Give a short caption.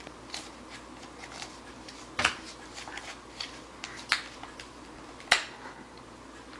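Paper envelope crackling and crinkling as a toddler's hands pick at it while trying to open it: scattered short, sharp crinkles.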